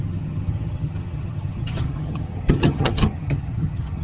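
Car door being handled: a click, then a quick run of clacks and knocks from the handle and latch as the door is opened, and a last click near the end, over a low steady rumble.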